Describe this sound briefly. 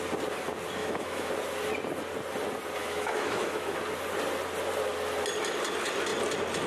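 A 4000 kg hydraulic breaker on a Komatsu PC490LC excavator hammering reinforced concrete in rapid, repeated blows. The excavator's engine runs steadily underneath.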